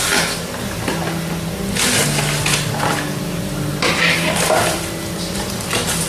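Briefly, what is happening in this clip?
Plastic wrapping and cardboard packaging rustling and crinkling in irregular bursts as a gaming mouse and its cable are unpacked, over a faint steady low hum.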